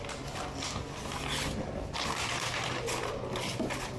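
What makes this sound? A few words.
wrapping paper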